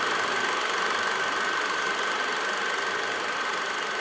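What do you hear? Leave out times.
Steady mechanical running noise with a constant high-pitched whine over a hiss.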